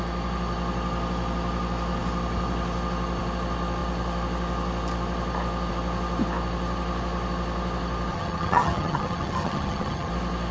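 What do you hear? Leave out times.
A machine's steady hum with several fixed tones, unchanging throughout. A few brief short sounds rise above it.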